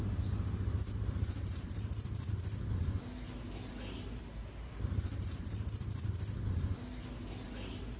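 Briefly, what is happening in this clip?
Flowerpecker (kemade kepala merah) singing.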